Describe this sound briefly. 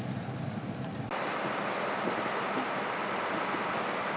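A vehicle engine idling as a steady low hum.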